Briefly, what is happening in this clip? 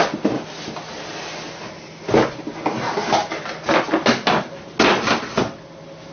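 A cardboard model train-set box being handled and its lid lifted off: rustling and scraping of cardboard, with several sharp knocks and clicks.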